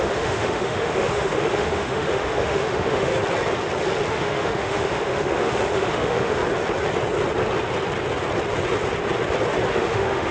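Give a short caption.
Steady rush of wind and water as a boat moves across choppy lake water, with a constant low hum underneath.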